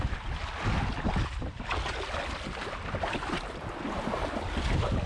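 Wind buffeting the microphone on a boat at sea, with waves splashing against the hull; an irregular rumbling and washing noise.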